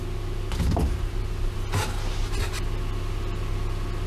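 Hands handling things on a workbench: a soft knock about a second in and a sharp click a second later, over a steady low electrical hum.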